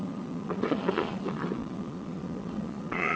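A man sipping beer from a glass: a few soft swallows about half a second in, then a breath out through the nose near the end.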